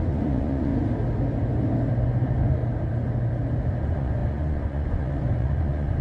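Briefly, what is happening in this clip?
Tram running along its track, a steady rumble of wheels on rails and running gear, heard from inside the tram.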